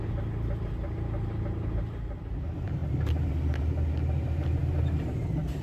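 Truck engine running steadily. About two seconds in, its hum dips briefly, then carries on louder and at a slightly lower pitch, with a few faint clicks.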